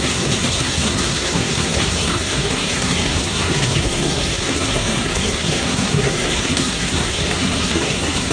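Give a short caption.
Bathtub tap running steadily, its stream of water pouring into a tub covered in bubble-bath foam.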